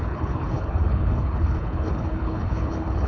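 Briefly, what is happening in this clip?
Steady low rumble of wind on the microphone and tyre noise from a bicycle being ridden.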